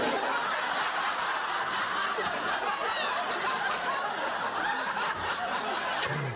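Studio audience laughing loudly and continuously, many voices at once.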